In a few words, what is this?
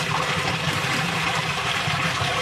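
water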